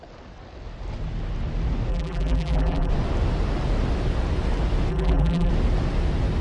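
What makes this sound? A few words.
ocean waves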